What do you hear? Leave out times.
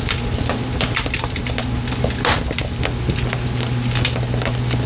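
Wood fire crackling in a fireplace: irregular pops and snaps.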